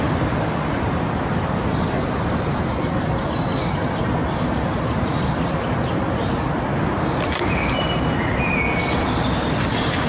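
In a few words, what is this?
ambient noise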